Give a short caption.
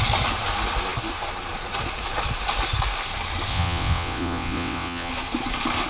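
Water splashing and churning as a moose and its calf lunge through a shallow pond, with heavy low thuds and a few sharp clicks scattered throughout.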